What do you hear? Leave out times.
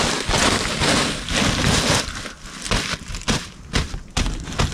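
A run of sharp knocks or taps with rustling between them.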